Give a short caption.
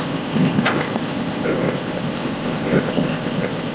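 Scattered rustling and light handling knocks of an angler working a fishing rod and line and moving in his jacket.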